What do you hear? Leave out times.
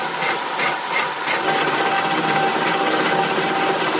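Wood lathe running, with a tool or abrasive held against the spinning wood: a steady hiss.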